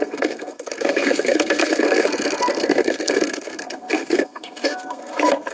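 Small screws being hand-driven with a precision screwdriver through an aluminium strip into 3D-printed plastic brackets, with many irregular clicks and scraping sounds from the tool and parts.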